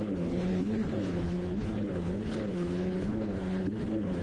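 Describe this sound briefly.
Jet ski engine running at speed.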